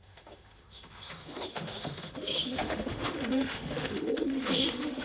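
Domestic pigeons cooing, a wavering low coo that builds up from about a second in, with a few short high chirps and light knocks mixed in.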